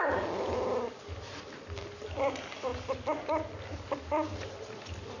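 Beagle puppies about three weeks old squabbling in play. One loud yelp rises and falls in pitch just after the start, then a run of short whimpering yips comes about two and a half to four and a half seconds in.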